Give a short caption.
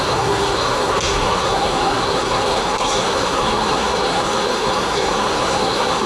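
Tram standing at a stop, heard from inside the car: its equipment hums steadily, with a few sharp clicks.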